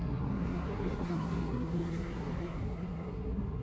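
An engine running steadily with a constant low hum, over a haze of outdoor noise.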